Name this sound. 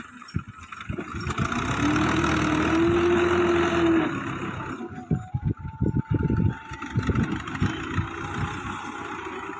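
tractor engine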